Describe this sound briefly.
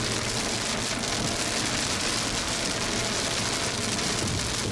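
Heavy wind-driven rain pelting the windshield and body of a moving car, heard from inside the cabin as a loud, steady rush over the low drone of the car on the wet road.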